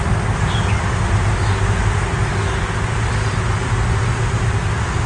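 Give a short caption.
Steady low rumble and hiss of outdoor background noise.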